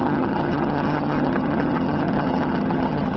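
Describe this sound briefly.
A 1992 Chevrolet S-10's 2.8-litre V6, heard from inside the cab while driving, with steady road noise underneath.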